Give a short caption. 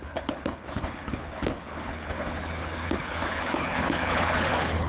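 Stored fireworks going off in a burning fireworks factory.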